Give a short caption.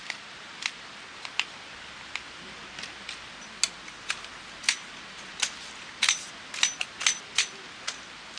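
Metal parts of a folding camp chair's leg frame clicking and clinking as they are fitted together, with scattered sharp knocks.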